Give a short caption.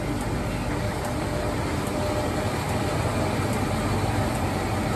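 Slurpee frozen-drink machine running with a steady low hum while blue slush is dispensed into a paper cup.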